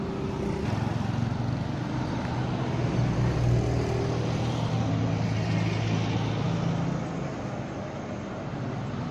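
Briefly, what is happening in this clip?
Heavy vehicle engine running steadily, its note shifting a couple of times, over a haze of road noise.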